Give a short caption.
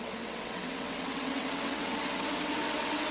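Vintage Keeper cooling unit starting up: its fans spin up.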